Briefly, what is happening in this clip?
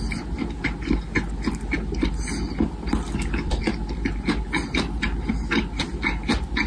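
A person chewing mouthfuls of Fukagawa-meshi (clam rice) close to the microphone.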